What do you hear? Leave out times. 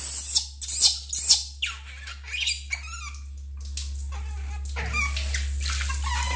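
Tap water running steadily into a metal basin while a baby monkey is bathed.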